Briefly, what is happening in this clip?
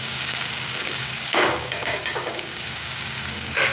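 Cubes of milk cheese sizzling in oil with tomato and onion in a nonstick wok, stirred with a metal spoon that scrapes and clicks against the pan.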